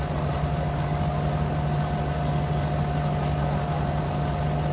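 A steady machine hum: a constant low drone with a fainter, higher steady tone above it.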